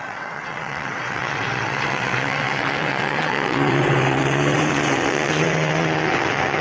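Road traffic at a railroad crossing: a car engine's hum and tyre noise growing steadily louder, the engine note stepping up in pitch as the traffic pulls away once the crossing gates lift.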